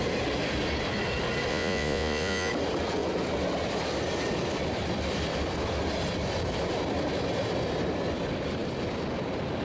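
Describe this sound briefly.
Empty ethanol tank cars of a freight train rolling past close by: a steady, loud rumble with wheels clicking over rail joints and a faint wheel squeal.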